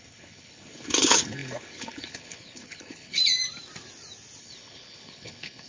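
Birds in an outdoor yard: scattered short, high chirps, with a brief loud rustling noise about a second in and a sharper, louder call about two seconds later.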